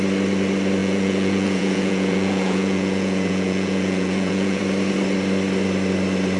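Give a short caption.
Yamaha R1's inline-four engine running at a steady, even pitch while the motorcycle cruises, over a constant hiss of wind and road noise.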